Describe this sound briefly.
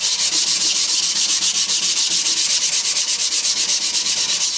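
Hand sanding the steel bevel of a cleaver made from a saw blade.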